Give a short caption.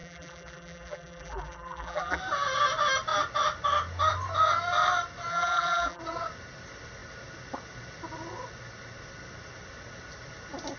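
Chickens calling.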